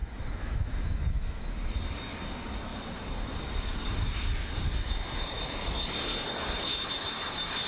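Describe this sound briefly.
Airplane coming in to land, its engines running loud.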